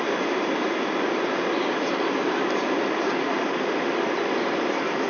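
Airbus A321-211 cabin noise in climb: a steady, even rush of the jet engines and airflow heard from a window seat over the wing. A short, sharper sound comes just before the end.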